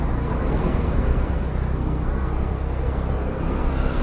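Steady street traffic noise: a low rumble of passing car and motorbike engines and tyres on the road.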